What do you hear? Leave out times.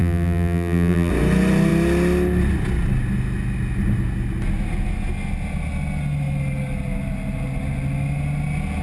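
Lamborghini Gallardo LP 570-4 Superleggera's 5.2-litre V10 exhaust, heard close at the tailpipe, pulling hard with the revs climbing and dropping back several times. There are short sharp bursts of noise as the revs fall.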